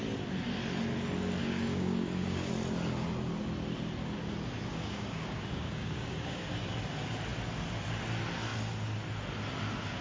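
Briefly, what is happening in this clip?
A vehicle's engine running while under way.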